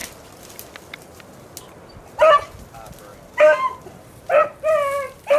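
Beagle hound giving tongue: a quick run of short, high bays, about six of them, starting about two seconds in, as the hound works a rabbit's scent line.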